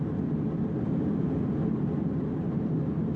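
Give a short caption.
Steady cabin noise inside an Airbus A321-200 in its climb after take-off: a steady, even roar of the jet engines and airflow, heard from a window seat beside the wing.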